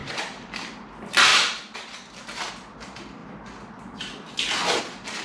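UPVC window glazing beads being prised out of the frame: a few short, sharp plastic snaps and scrapes with small clicks between, the loudest about one and a half seconds in and another strong one about five seconds in.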